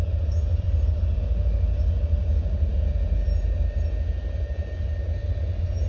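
Loud, steady deep rumbling noise, with a weaker band higher up and a few faint high chirps.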